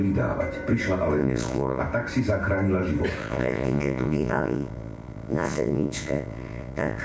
devinska nova ves, u. pavla horova
screening of the staged documentarz film about
Devínska Nová Ves, Slovakia, October 2011